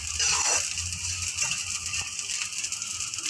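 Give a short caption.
Pieces of edible gum (gond) sizzling in hot ghee in a metal wok, puffing up as they fry, while a metal spatula stirs them and now and then scrapes and knocks against the pan.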